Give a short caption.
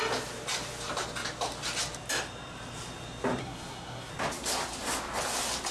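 Gloved hands squeezing and slapping bread slices in a bowl of thick batter.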